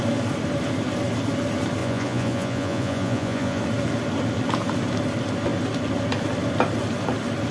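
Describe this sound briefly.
Braised pork trotters and peanuts simmering in sauce in a casserole pot, bubbling steadily, over a steady hum.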